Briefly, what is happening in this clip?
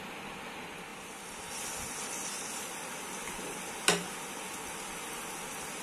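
Vegetables and sauce sizzling in a non-stick frying pan while a wooden spatula stirs and tosses them with boiled penne.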